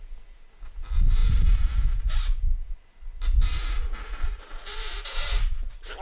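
Hand work on an acrylic (plexiglass) sheet: three noisy scraping strokes of about a second each, over a low rumble.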